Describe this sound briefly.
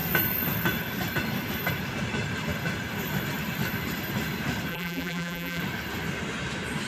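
Freight train of open gondola wagons rolling past: a steady rumble of steel wheels on rail with a faint clatter of wheels over rail joints.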